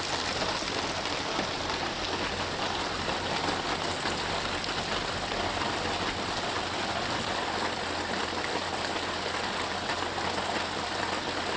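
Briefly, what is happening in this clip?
Steady rain falling on forest and vegetation: an even, unbroken hiss.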